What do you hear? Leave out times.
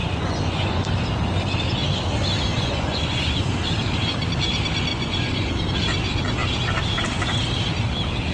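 Many birds calling and chattering at once, a dense mix of short calls over a steady background noise.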